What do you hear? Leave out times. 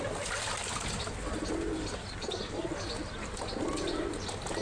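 Domestic pigeons cooing over and over in low, short phrases while bathing in a tub of water. Several sudden bursts of wing flapping and splashing come through.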